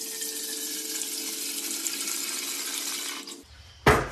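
Evaporust rust remover pouring from a jug through a plastic funnel into the empty steel fuel tank of a 1954 Allis-Chalmers WD45: a steady splashing pour with a low ringing note from the tank, stopping about three and a half seconds in. A single loud knock follows near the end.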